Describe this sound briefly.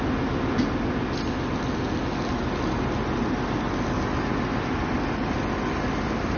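Electric arc welding on a steel pipe flange.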